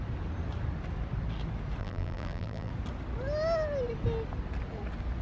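Outdoor ambience with a steady low rumble and soft footsteps on a gravel path, with one short high voice call that rises and falls about three and a half seconds in.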